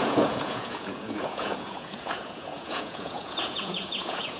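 A dog plunging into a pond with a splash, then swimming, water sloshing and churning around it. A run of quick high chirps comes in over the water noise near the end.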